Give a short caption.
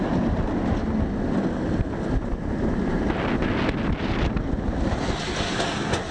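Bolliger & Mabillard steel inverted roller coaster train running at speed: a loud, steady roar of wheels on track and wind rushing over the microphone.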